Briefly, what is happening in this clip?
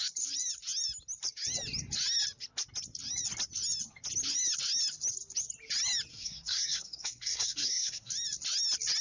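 Busy sogok ontong lure-call recording: many small birds chirping and twittering at once in rapid, high, sweeping notes without pause.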